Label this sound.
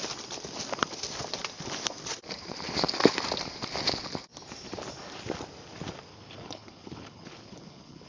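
footsteps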